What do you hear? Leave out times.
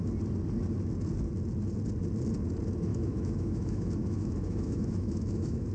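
Steady cabin noise inside a Boeing 737-800 in flight: a constant low drone of its CFM56 engines and the airflow, unchanging throughout.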